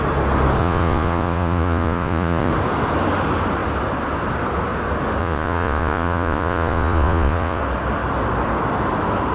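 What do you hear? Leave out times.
Steady motor vehicle engine noise with a continuous hiss over it and a low rumble that rises and falls.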